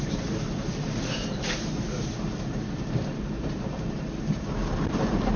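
Heritage diesel multiple unit running along the line, heard from its driving cab: a steady diesel engine hum over wheel and track noise, with the engine note growing louder about four seconds in.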